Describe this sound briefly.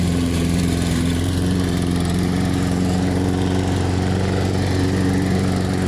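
Toro 21321 mower's Briggs & Stratton 140cc single-cylinder engine running steadily while the mower cuts through deep, tall grass. Its pitch wavers slightly now and then.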